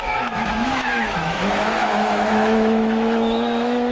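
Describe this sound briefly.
Peugeot 207 S2000 rally car's two-litre naturally aspirated four-cylinder engine at full stage pace.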